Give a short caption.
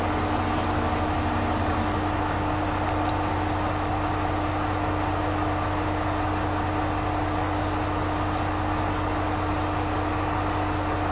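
Diesel railcar of the Kanto Railway Jōsō Line pulling out and running away along the track, its engine and running noise slowly thinning out.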